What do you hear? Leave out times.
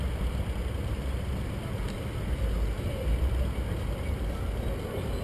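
Low, steady rumble of wind buffeting an action camera's microphone while riding in road traffic, mixed with the noise of the surrounding vehicles.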